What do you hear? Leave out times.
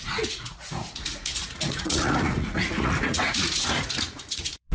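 A pug scrabbling and digging at a padded fabric dog bed: a fast, irregular run of scratching and rustling.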